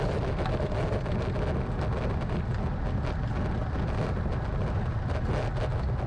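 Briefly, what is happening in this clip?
Steady low wind rumble buffeting the microphone of a bike-mounted camera while cycling, with road noise under it.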